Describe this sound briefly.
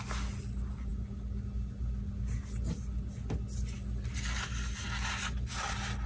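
Paper handling: sticker-book pages and sticker sheets rustling and scraping against each other and the table, irregularly, with a few louder scrapes scattered through. A low steady hum sits underneath.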